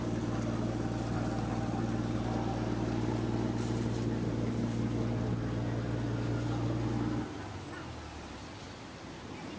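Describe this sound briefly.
A boat's engine running with a loud, steady low drone that does not change in pitch.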